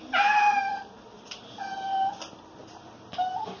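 Small dog whining three times, each a high, short whine of about half a second, while it receives subcutaneous fluids under the skin.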